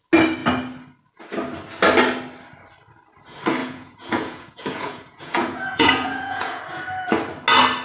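A slotted metal spoon scrapes and clanks against a metal pot, stirring sugar into hot water to dissolve it for syrup. The strokes are irregular and ring, starting about half a second in, with the loudest knock near the end.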